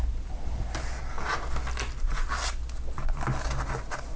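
Tarot cards handled and gathered into a stack: irregular papery scrapes and light clicks of card stock sliding and tapping together, over a steady low hum.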